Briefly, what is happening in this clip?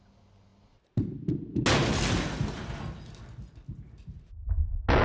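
Bowling ball smashing into a microwave oven.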